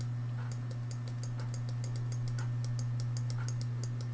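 Rapid, light, evenly spaced clicking, several clicks a second, from a computer mouse or keyboard as a document is scrolled, over a steady low electrical hum.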